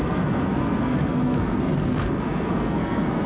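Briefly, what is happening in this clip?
Car driving at steady speed: a continuous low rumble of engine and tyre noise with a faint steady high tone.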